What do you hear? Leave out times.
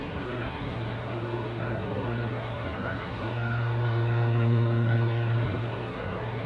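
Boeing 787-9 airliner taxiing.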